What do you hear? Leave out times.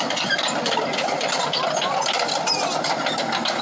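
A T-34/85 tank's V12 diesel engine running as the tank drives, with the steel tracks clattering in a steady stream of rapid clicks.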